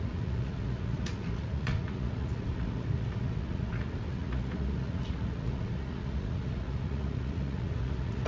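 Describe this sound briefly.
A steady low mechanical hum.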